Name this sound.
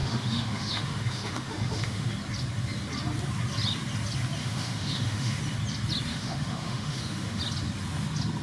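birds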